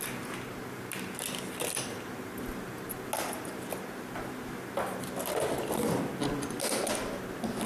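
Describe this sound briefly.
Irregular clicks, knocks and light rattles of a laser level being packed into an aluminium hard carrying case and the case being closed and lifted.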